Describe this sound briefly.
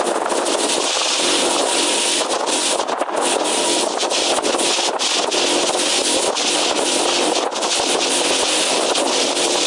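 Motorboat engine running steadily under way, with a loud rush of wind and water and frequent short crackles over it.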